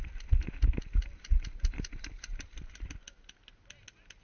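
Airsoft gunfire: a rapid, evenly spaced string of shots, about seven a second, going on through the whole stretch and growing fainter after about three seconds. Heavy low thumps sound under the shots in the first three seconds.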